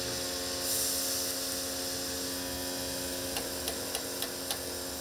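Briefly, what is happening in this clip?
Wok cooking at a high-flame gas burner: a steady low roar under sizzling and stirring.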